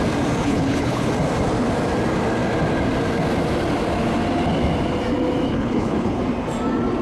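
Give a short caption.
Doctor Yellow, the 923 series shinkansen inspection train, pulling out and running past close by. A steady rumble of the passing cars on the rails with a steady whine over it.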